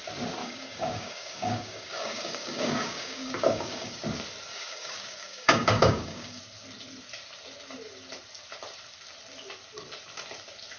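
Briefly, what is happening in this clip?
Meat frying and sizzling in a pot on a gas stove.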